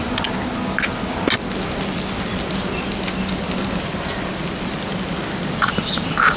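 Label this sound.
spoon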